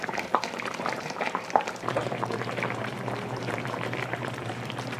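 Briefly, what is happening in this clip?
Tilapia simmering in a wok.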